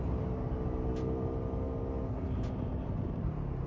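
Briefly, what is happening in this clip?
Sport motorcycle engine pulling under acceleration, its pitch climbing steadily.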